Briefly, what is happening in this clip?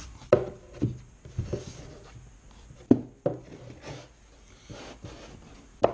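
Wooden paddle boards scraping and knocking against plywood discs as they are fitted into a water wheel.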